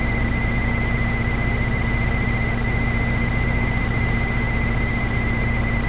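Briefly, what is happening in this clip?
Steady low electrical hum with a thin, high steady whine above it and faint hiss: the background noise of the recording setup, with nothing else happening.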